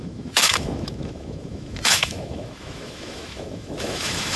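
Two shotgun shots about a second and a half apart, each sharp and trailing off briefly.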